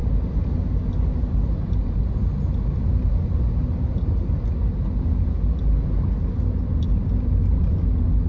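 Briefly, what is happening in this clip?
Car driving: a steady low rumble of engine and road noise that stays even throughout.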